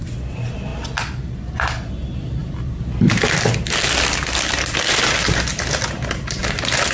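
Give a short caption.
Plastic packaging bags crinkling and rustling as bagged power cables and small accessories are handled and unwrapped.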